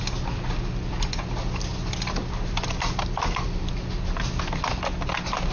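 Typing on a computer keyboard: irregular keystrokes, a few clustered together about halfway through, over a low steady hum.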